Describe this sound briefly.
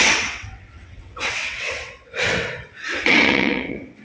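Repeated knocks and thuds of a barbell loaded with plastic-covered weight plates, struck about half a dozen times at uneven intervals, each with a short ringing tail.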